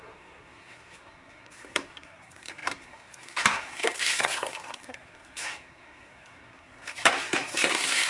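Katana blade cutting through water-filled plastic jugs twice, about three and a half seconds in and again near the end. Each cut is a sharp whack followed by a second or so of splashing, spraying water, with a few lighter knocks before the first.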